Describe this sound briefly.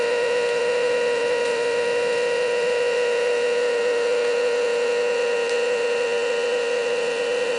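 Creality USB-rechargeable filament vacuum pump running on the valve of a vacuum storage bag, a steady electric hum, drawing the air out as the bag shrinks around the filament spool.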